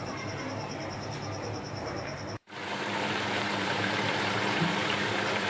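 For about three seconds there is only low background noise with a faint, fast, even high-pitched pulsing. Then, after a sudden break, beef keema with a little water left in it sizzles and simmers in an open pot, a steady hiss growing slightly louder.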